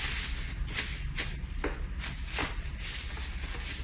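Clear plastic bag wrapping a new rotary hammer drill crinkling and rustling as hands handle it, with a run of sharp crackles through the middle.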